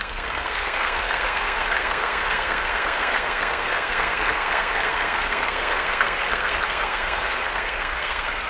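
Audience applauding, a dense patter of many hands clapping that dies away quickly near the end.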